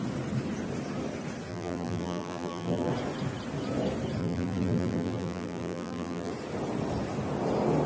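Steady rain with thunder rumbling; the thunder swells louder near the end.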